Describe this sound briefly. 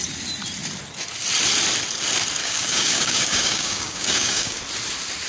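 Dry branches and dead leaves rustling and snapping as brushwood is gathered by hand.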